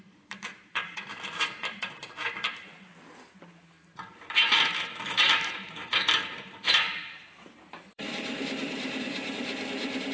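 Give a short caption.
A blunt scriber scratching on the steel of a truck's spring hanger box in short, irregular strokes.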